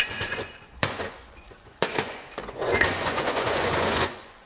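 Sharp metal blows on a differential carrier as the old ring gear is knocked free, then a rapid rattling burst lasting about a second and a half.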